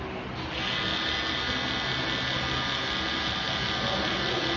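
Electric tattoo machine running steadily as the needle works into the skin, a high even buzz that dips briefly at the start and picks back up under a second in.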